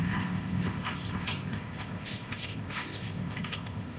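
Steady low hum and hiss of an old film soundtrack during a pause in the dialogue, with a few faint scattered clicks.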